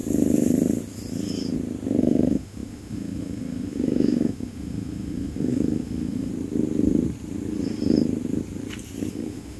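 Ginger tabby kitten purring, the soft purr swelling and fading with each breath about once a second: a contented purr while it plays.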